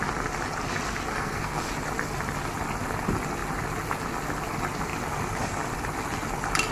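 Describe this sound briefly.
Chicken pieces cooking in their own watery juices in an aluminium pan, a steady bubbling and sizzling.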